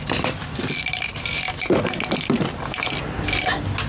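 Metal hand tools clinking and knocking against each other as they are handled and picked up: a string of sharp clinks, some with a brief metallic ring.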